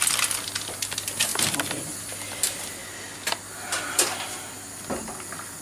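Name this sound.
plastic bag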